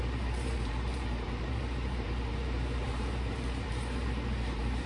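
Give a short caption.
A steady low hum that holds the same pitch and level, with no clear separate knocks or rustles standing out above it.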